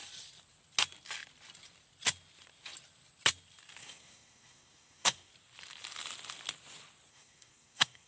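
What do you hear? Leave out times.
A machete chopping at the base of a bamboo shoot to cut it free: about nine sharp blows, unevenly spaced, with some rustling of leaves and stalks between them.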